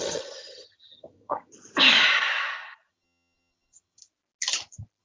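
A man takes a noisy slurping sip, then lets out a long breathy sigh about two seconds in. A couple of faint clicks come near the end.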